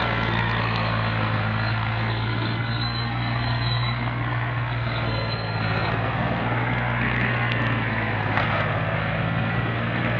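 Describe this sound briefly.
Fiat 480 tractor's three-cylinder diesel engine labouring under a heavy load as it pulls a trolley piled high with sugarcane. It runs as a loud, steady drone whose pitch dips briefly a few times.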